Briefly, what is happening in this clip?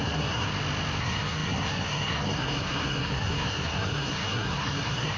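Steady mechanical hum and hiss with a constant high whine, unchanging throughout.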